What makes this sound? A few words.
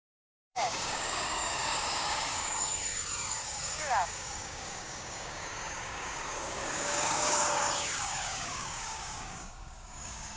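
RC jet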